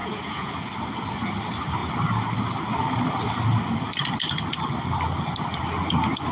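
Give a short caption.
Light clinks and knocks from spray paint cans and tools being handled on a metal work table, over steady background noise.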